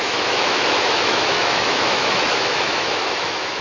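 Water rushing steadily through the open spillway gates of the Afobaka Dam as it releases excess water from an over-full reservoir. The sound eases slightly near the end.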